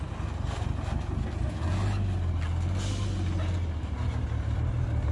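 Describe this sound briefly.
Dump truck's diesel engine running with a low, steady drone that shifts slightly in pitch, with a few faint clicks and knocks over it.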